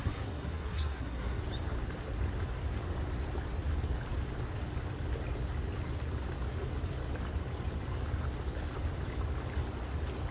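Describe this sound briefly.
Outdoor backyard ambience.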